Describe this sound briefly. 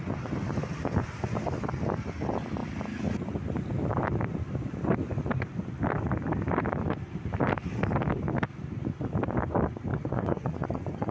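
Wind buffeting the microphone over the low rumble of engine and road noise from a motorcycle riding through town traffic.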